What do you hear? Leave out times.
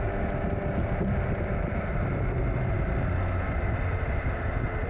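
MV Agusta Turismo Veloce Lusso's three-cylinder engine running hard on a fast ride.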